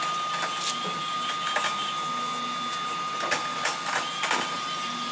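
A steady high-pitched whine with scattered sharp clicks and taps, the loudest a quick run of four about three and a half seconds in.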